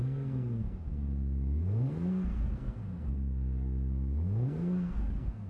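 Exhaust of a 1987 Toyota Mark II GX71 GT Twin Turbo's 1G-GTE twin-turbo straight-six through an ANSA muffler, idling and blipped three times, each rev climbing and falling back to idle within about a second. A calm but racy, sporty note.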